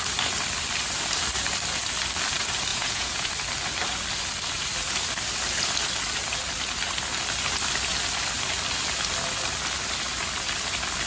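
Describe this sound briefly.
Cauliflower chapli kababs shallow-frying in hot oil in a pan: a faint, steady sizzle, with a few light clicks of a spoon in the pan as the kababs are turned.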